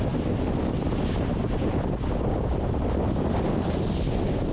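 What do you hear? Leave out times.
Wind buffeting the camera microphone: a steady, loud low rumble, with choppy water splashing against a concrete bank.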